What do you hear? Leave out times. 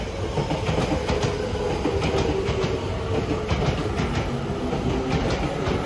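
Tokyu 6000 series electric train pulling out of the station.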